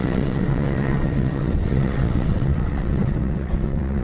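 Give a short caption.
R211A subway train pulling out of the station: the traction motor whine rises in pitch as it accelerates, over a steady rumble of wheels on rail.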